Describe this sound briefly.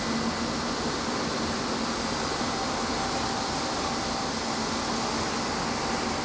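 Refrigerator-recycling line machinery running: a loud, steady industrial noise with a constant hum.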